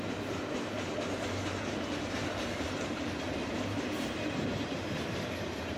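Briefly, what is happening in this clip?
CSX double-stack intermodal freight train's container well cars rolling steadily past, a continuous low noise of the cars with scattered clicks of wheels on the rail.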